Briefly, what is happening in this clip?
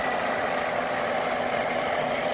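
Radio-controlled scale model truck running as it crawls over dirt and rocks.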